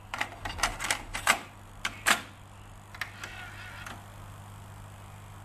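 Cassette deck mechanism clicking as the cassette door is pushed shut and the transport engages: a quick string of sharp clicks over about two seconds, then a few softer ticks. After that comes a steady low hum with hiss.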